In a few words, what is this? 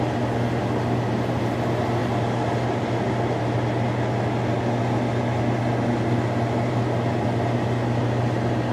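microwave oven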